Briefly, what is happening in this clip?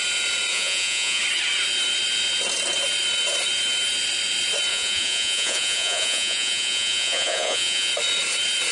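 Radio-controlled John Deere model excavator working: its motors give a steady high whine that sweeps in pitch as the boom and bucket move.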